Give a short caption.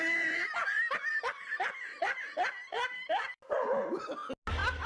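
A person laughing hard in a quick run of short laughs that each fall in pitch.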